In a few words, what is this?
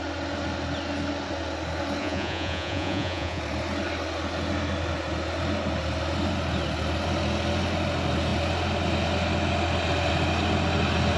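tractor engine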